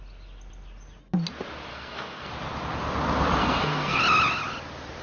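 A car passing: the sound cuts in abruptly about a second in, and a rushing noise swells and then fades. A brief wavering tire squeal comes near its loudest point, about three and a half seconds in.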